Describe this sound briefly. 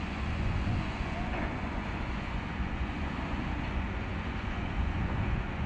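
Mobile truck crane's diesel engine running with a steady low rumble.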